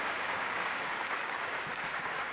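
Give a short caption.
Auditorium audience applauding, with a few cheering calls rising over the clapping.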